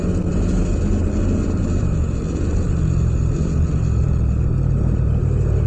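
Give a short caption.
Yamaha Aerox 155 scooter's single-cylinder four-stroke engine running under way, its pitch rising and falling again and again as the throttle is opened and eased through the ride.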